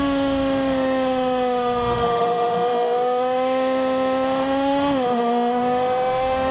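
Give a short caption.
Inline-four sportbike engine heard from onboard, with wind rushing across the microphone.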